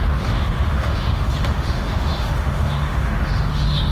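A horse's hoofbeats on soft arena dirt as it moves under a rider, slowing to a walk, over a steady low hum.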